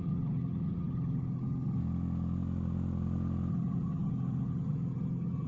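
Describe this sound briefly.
Kawasaki ZX-14 inline-four idling steadily through a short stainless-steel aftermarket shorty exhaust.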